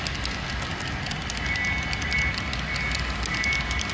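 HO-scale model passenger train rolling along the layout track: a steady low rumble with many small clicks from the wheels over the rail joints. A faint high whine comes and goes in the second half.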